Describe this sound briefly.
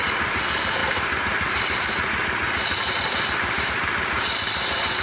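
Motor-driven wood lathe running with a steady rumble while a long turning chisel cuts into the spinning wooden spindle. A high whine keeps coming and going over it.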